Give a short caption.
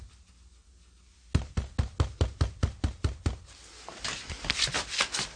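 Rapid knocking in runs: a short run of about six quick knocks.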